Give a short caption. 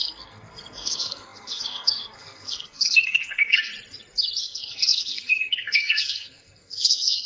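Small birds chirping and singing: many quick, short notes sweeping downward in pitch, coming in runs with brief pauses.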